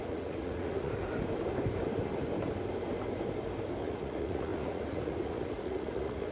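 Fishing boat's engine running with a steady rumble, mixed with sea and wind noise, with a few faint ticks.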